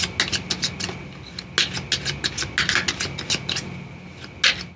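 Fournier 605 playing cards clicking and snapping as the deck is cut and handled between two packets in the hands: a run of sharp little clicks, several a second, stopping shortly before the end.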